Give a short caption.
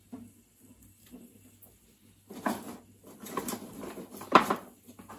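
Light scattered crackles and clicks from a wood fire burning under a lidded pot.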